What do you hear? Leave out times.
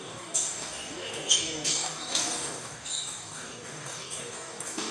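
Table tennis balls clicking sharply and irregularly off bats and STAG tables in rallies, several games going at once, over background chatter in a large hall.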